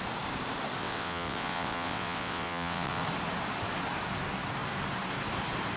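Steady road-traffic noise, with a low engine hum that comes and goes.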